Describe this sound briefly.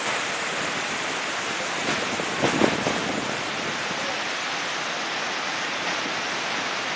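Steady rush of the Niagara River's rapids pouring over the brink of Niagara Falls.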